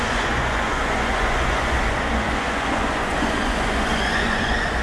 Underground carpark atmosphere underneath the Kaunas bus station. Cars driving around, a radio, and other sounds. Recorded with ZOOM H5.